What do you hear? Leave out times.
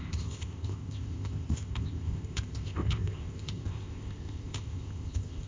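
Steady low wind rumble on the microphone, with scattered small clicks and crunches from hands tearing lettuce and people eating.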